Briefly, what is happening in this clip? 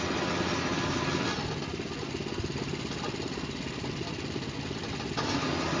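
Motorised sugarcane juice press running steadily.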